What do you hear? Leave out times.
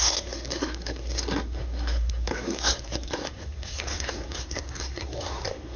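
Close-miked crunching of puffy krupuk crackers being bitten and chewed.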